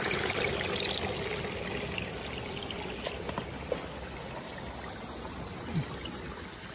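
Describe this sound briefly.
Water running out of the mouth of a white plastic pipe and splashing into a muddy pool.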